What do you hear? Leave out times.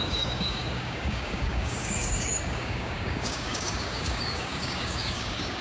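Outdoor ambience of small birds chirping and whistling, with short calls that drop sharply in pitch, over a steady rushing background noise.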